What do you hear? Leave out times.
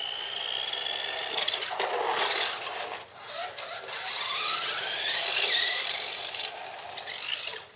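Electric motor and drivetrain of a 1990s Air Beam RC car whining at high pitch, rising several times as the car speeds up.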